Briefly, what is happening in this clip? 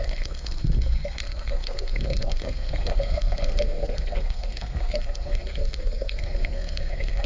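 Underwater sound heard through a waterproof camera housing.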